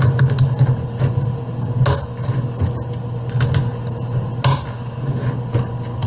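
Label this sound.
Rubik's cube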